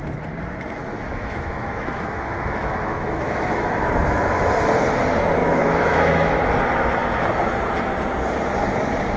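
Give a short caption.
Skateboard wheels rolling steadily on a concrete sidewalk.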